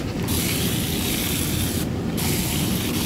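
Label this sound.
spray bottle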